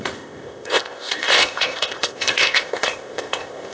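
Metal clicks and clacks of a telescoping ladder being pulled out section by section, in a few quick clusters about a second apart.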